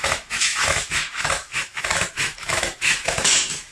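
Scissors cutting and scraping through packing tape and cardboard on a box: a run of short scraping strokes about three a second, the loudest one shortly before it quietens near the end.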